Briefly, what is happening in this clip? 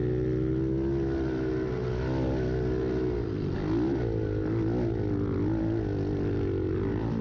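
Pit bike engine heard from on board, revving up and falling off again and again as the rider works the throttle and gears around a dirt motocross track.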